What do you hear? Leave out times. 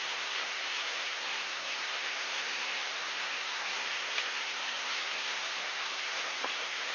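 Steady rushing of a fast river's rapids, with a few faint crackles from a wood fire.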